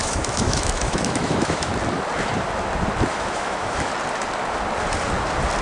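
Wind on the microphone outdoors: a steady rushing hiss with uneven low buffeting.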